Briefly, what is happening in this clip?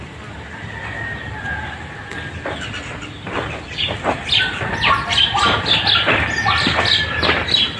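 Birds chirping.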